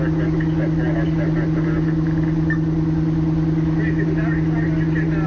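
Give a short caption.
Diesel engines of parked fire apparatus running steadily, a constant low hum and rumble.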